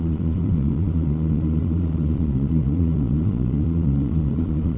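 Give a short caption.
Steady low rumble of an airliner's engines and airflow, heard from inside the passenger cabin.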